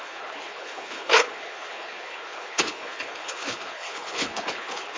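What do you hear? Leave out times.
Metal stovepipe sections clicking and knocking as they are handled and fitted back together by hand: a handful of scattered sharp knocks.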